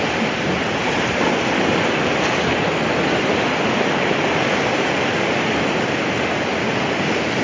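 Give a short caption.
Low surf washing onto the shore, a steady rush of breaking water.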